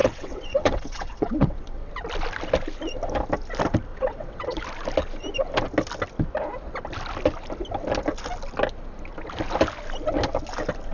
Unieszewo, Jezioro, Wiosła - Paddling boat (2)
Poland, July 2009